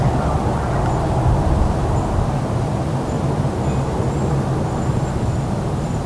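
Steady low drone of the large car ferry Lavender's machinery, heard from a distance as the ship leaves its berth using its side thrusters, with a few faint high chirps over it.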